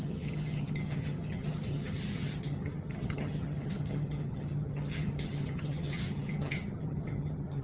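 Steady low hum under scattered faint clicks and small handling sounds, from gloved fingers and a metal extraction needle working on skin.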